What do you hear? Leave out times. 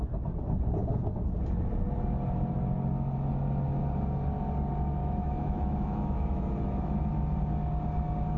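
MTR Tuen Ma Line C-train running, heard from inside the car: a loud, steady drone with several whining tones that drift slightly upward, over wheel-and-rail rumble. This is the very loud, annoying strange noise this train makes when accelerating.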